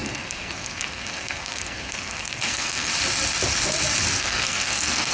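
Tandoori-marinated chicken pieces sizzling in a cast-iron frying pan, with small crackles of spitting fat. The sizzle gets louder about two seconds in, as the pieces are turned over with metal tongs.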